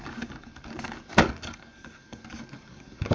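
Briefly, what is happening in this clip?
Plastic shrink wrap crinkling and a cardboard mini-helmet box being handled and its flaps pulled open.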